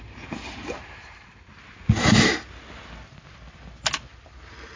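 A short, loud breath close to the microphone about halfway through, with a few light clicks before and after it.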